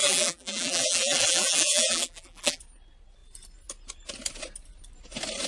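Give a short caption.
Old Usha sewing machine stitching through layered shawl fabric in runs, with a metallic rattle.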